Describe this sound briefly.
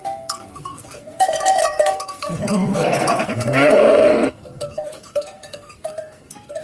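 Kangal sheep bleating in a flock.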